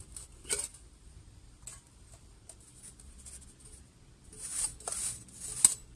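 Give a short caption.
Small metal camp stove and pot being handled: scattered sharp clinks, knocks and scrapes of metal.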